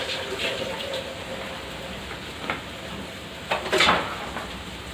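Steady sizzling of food frying in a wok, with a few light clicks and a louder clatter of kitchen utensils about three and a half seconds in.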